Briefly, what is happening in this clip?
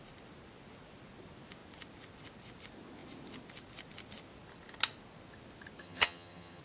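Glass-fibre cleaning pen scratching in quick short strokes across the oxidised leads of a component on a circuit board.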